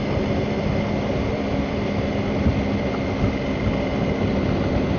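Motorcycle engine running at a steady cruise, a constant hum, with rushing wind and road noise over the bike-mounted action camera's microphone.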